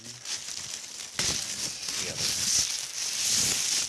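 Clear plastic wrapping around a new flatscreen TV being crinkled and pulled open, loudest from about one and a half seconds in.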